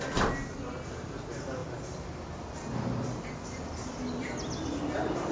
Ciudadela Bellavista, Guayaquil, Ecuador - From JML house
While waiting for lunch I decided to point the mics to the outdoor while me and friends talked about stuff. TASCAM DR100
28 February 2016, 11:00